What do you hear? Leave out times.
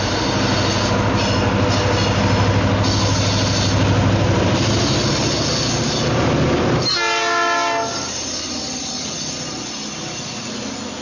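Norfolk Southern diesel freight train approaching, its locomotive engine making a steady low drone that grows louder.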